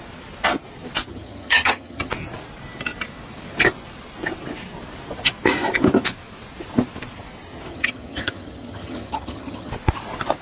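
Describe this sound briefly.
Close-miked ASMR eating sounds.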